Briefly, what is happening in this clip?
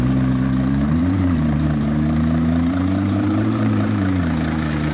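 McLaren P1's twin-turbo 3.8-litre V8 running at low revs as the car creeps forward.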